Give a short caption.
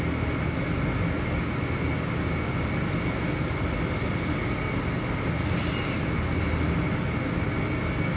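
A steady, even droning hum with a thin high whine running through it, like a fan or room machinery.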